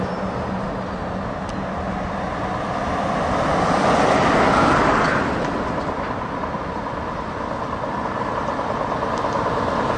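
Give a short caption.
Convoy of heavy trucks, a Volvo FH and a Scania S-series tractor unit among them, driving past with diesel engine and tyre noise that swells as each one passes.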